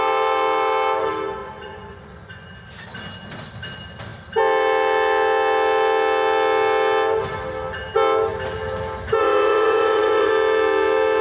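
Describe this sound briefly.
Amtrak GE P42DC diesel locomotive's air horn sounding a series of long blasts with a few short ones.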